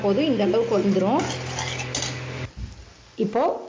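Metal spoon stirring and scraping a thick tomato-garlic paste in a hot pan, with a light sizzle, as the paste cooks down until the oil separates. The sound drops away about three seconds in.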